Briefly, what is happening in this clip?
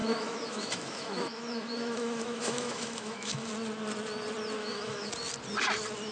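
Flying insects buzzing steadily.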